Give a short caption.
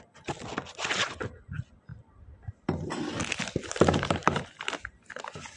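A plastic parcel mailer and the packaging inside it being torn open and handled, with irregular crinkling and tearing, small knocks and short pauses.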